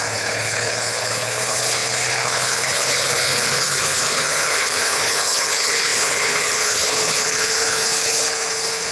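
Small-block V8 of a 4x4 pull truck at full throttle, dragging a weight-transfer sled. The engine is held at high revs, its pitch climbing slightly, then drops off near the end as the pull finishes.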